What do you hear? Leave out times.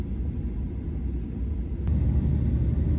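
Passenger jet cabin noise: the steady, loud, deep rumble of the engines and airflow.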